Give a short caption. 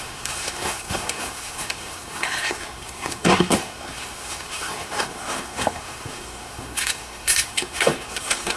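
Camp gear being handled and packed by hand: scattered clicks, clinks and rustles.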